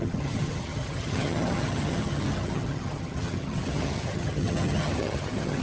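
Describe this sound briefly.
Sea water rushing and splashing past a sailing catamaran's hull and stern, with wind buffeting the microphone.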